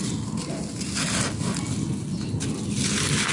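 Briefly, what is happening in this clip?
A dry red-dirt slab crumbling and crunching between the fingers, with loose gritty soil trickling and pattering onto the pile below.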